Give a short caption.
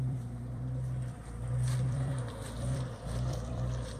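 Stock Jeep Grand Cherokee's engine pulling the SUV up a dirt trail, a low steady drone that swells and eases several times.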